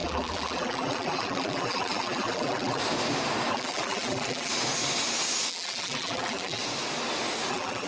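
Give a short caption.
Tokaido Shinkansen bullet train pulling into the station, its cars gliding past the platform doors with a steady rushing hum of air and running noise.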